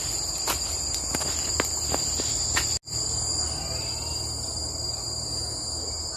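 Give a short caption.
Steady, high-pitched drone of many insects in tropical forest, held at several pitches at once.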